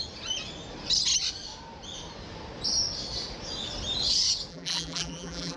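Lorikeets calling: many short, high-pitched screeches and chirps overlapping, several a second.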